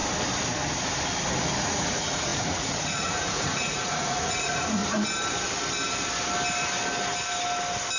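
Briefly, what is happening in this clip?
Steam locomotive and its open passenger cars running past, wheels clicking over the rail joints.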